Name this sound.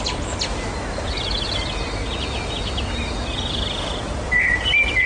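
bird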